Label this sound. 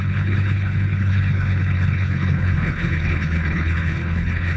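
race car engine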